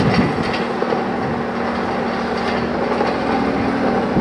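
Heavy diesel machinery running: the righted dump truck's engine and the excavator working beside it, with a steady hum that comes in about half a second in and scattered metallic clanks, the loudest one near the end.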